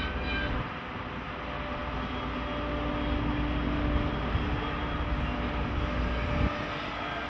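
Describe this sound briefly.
Electric-drive Sennebogen 870 crawler material handler working its clamshell grab.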